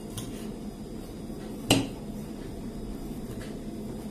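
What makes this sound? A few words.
spoon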